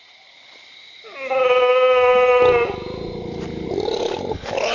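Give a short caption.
An animal-like cry.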